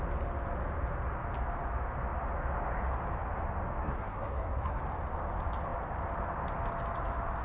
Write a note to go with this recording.
frozen drops on their way through tree crowns when leaves were bright orange, accompanied with highway traffic 100 meters below